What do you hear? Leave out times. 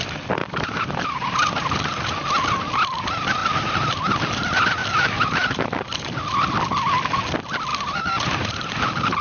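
Mountain bike riding down a rough trail: tyres rumbling over the ground and the bike knocking and rattling over bumps, with a wavering whine through much of it.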